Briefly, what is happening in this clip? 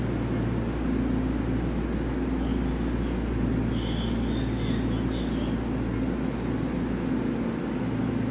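Taiwan Railway EMU3000 electric multiple unit standing at the platform, its on-board equipment humming steadily with a few low steady tones.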